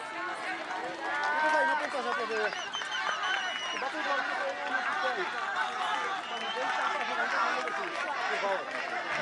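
Many voices at once: spectators and players on the sidelines shouting and cheering encouragement, overlapping and steady throughout.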